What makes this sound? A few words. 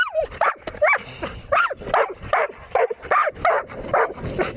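dog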